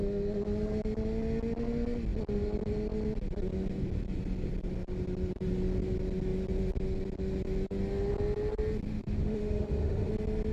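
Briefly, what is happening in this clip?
Kawasaki sport bike's engine heard from the rider's seat over wind rush. It pulls up through the gears with the pitch climbing and dropping at two shifts.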